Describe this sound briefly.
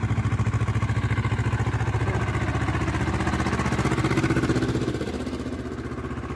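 Swaraj tractor's diesel engine running steadily under throttle while pulling a suhaga levelling plank over ploughed soil.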